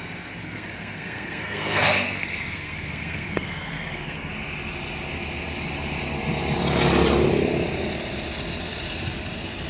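Steady road and engine noise of a vehicle driving along a road, swelling up and falling away twice, about one and a half seconds in and again about seven seconds in, as other vehicles pass close by.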